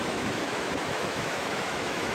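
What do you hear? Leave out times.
Ocean surf washing onto the beach as a steady hiss.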